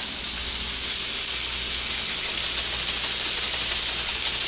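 Pompano chunks frying in butter in a skillet, a steady crackling sizzle, with a single short click at the start.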